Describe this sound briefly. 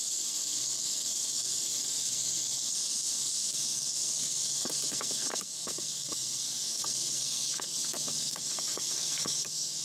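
A loud, steady, high-pitched insect chorus.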